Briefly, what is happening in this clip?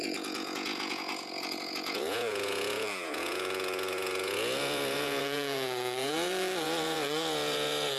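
Stihl MS461, a 76.5 cc two-stroke pro chainsaw with a skip-tooth chain, rip-cutting (noodling) lengthwise along the grain of a fresh sycamore slab.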